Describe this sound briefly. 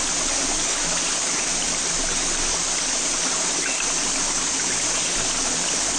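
Steady rush of a shallow stream flowing over rocks, with light splashing as hands wash something in the water.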